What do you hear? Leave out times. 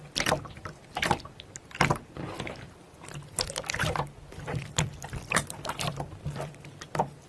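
Clear slime pressed and kneaded by hand, giving a dense, irregular run of wet squelching pops and clicks.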